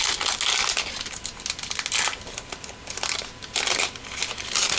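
A foil trading-card pack wrapper (2020 Topps Finest) being torn open and crinkled by hand, in several short bursts.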